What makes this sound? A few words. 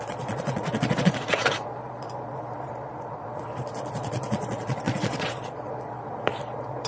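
knife cutting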